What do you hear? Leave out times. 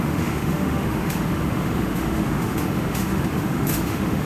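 Steady low background rumble with a few faint, scattered clicks.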